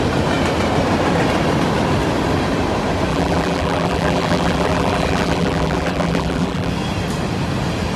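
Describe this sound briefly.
A BNSF freight train of covered grain hopper cars rolling past at speed: a steady, loud rumble of steel wheels on the rails.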